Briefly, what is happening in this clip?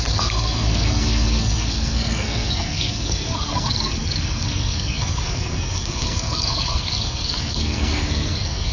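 Rural outdoor ambience: insects chirring in fast pulses, short bird calls now and then, and a steady low rumble.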